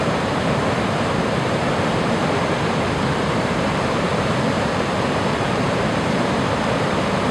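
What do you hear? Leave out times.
A creek waterfall running full, its water cascading over stepped rock ledges into a foaming pool with a steady, unbroken rush.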